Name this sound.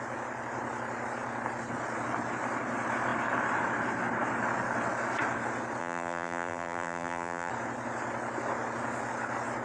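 car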